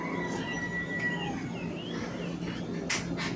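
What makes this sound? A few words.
scissors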